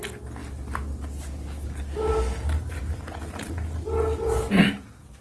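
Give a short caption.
Close-miked chewing of roti and egg curry: wet mouth clicks and smacks.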